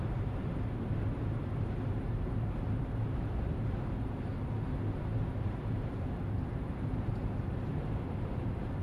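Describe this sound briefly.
Steady low vehicle rumble with an even hiss above it, unchanging throughout.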